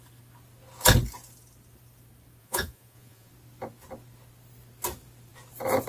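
Marantz 6200 turntable motor turned over by hand at its brass pulley shaft, giving a few faint, scattered ticks with a little cluster near the end. The motor is noisy as it turns but moves freely, not seized.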